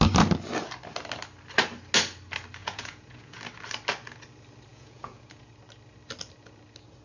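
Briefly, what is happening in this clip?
Irregular small clicks and taps of plastic and metal parts as a C-clip is worked off the rotary dial shaft of a RadioShack 22-179A multimeter.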